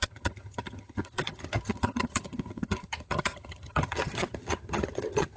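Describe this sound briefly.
Hands and a screwdriver taking apart a VHS video recorder's casing: a run of clicks and knocks of plastic and sheet metal, the front panel's plastic clips being pried loose.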